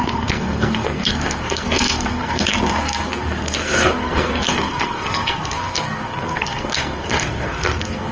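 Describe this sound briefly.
Close-up eating sounds: crunching and chewing of fried fish and fresh vegetables.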